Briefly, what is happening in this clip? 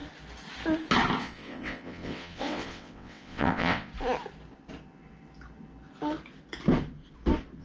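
A toddler babbling and making short vocal sounds, broken up now and then by sharp knocks.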